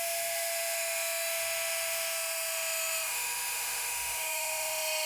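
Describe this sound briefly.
Hand-built Arctic Cat 440 air-cooled twin-cylinder two-stroke engine on a dyno with hand-built expansion-chamber pipes, revving up in steps with a couple of brief dips in pitch.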